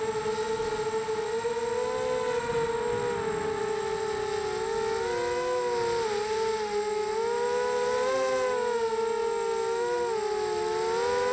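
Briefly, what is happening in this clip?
A 250-size mini quadcopter's brushless motors and propellers whine steadily in flight, heard from on board. The pitch rises and falls as the throttle changes, and several close tones waver against each other as the motors run at slightly different speeds.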